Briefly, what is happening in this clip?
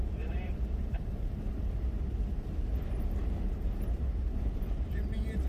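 Cabin noise of a car driving along a sandy desert dirt track: a steady, loud low rumble of engine, tyres and road.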